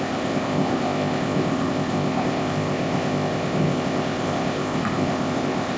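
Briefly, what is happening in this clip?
Heavy ocean surf breaking and rushing up the beach, a loud, steady roar of water.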